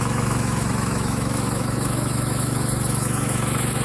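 Small general-purpose petrol engine on a home-built RC lawn mower running steadily, driving the alternator that powers the mower's drive motors.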